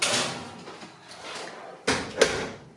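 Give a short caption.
Metal baking tray scraping along the oven shelf runners as it is moved up a shelf.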